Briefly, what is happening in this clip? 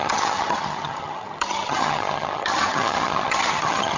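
One-wall big-ball handball rally: the rubber ball is struck by hand and hits the wall and floor in a long run of sharp smacks, echoing through a gymnasium.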